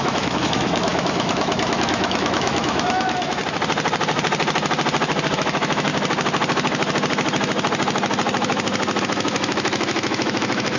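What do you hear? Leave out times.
Landini L55 hot-bulb tractor's single-cylinder two-stroke engine working hard under load as it pulls a plough, its exhaust a rapid, even stream of beats.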